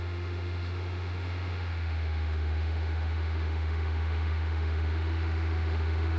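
Jeep Wrangler engine running steadily at low speed while towing a snowboarder through snow, a low hum that grows slowly louder as the Jeep comes closer.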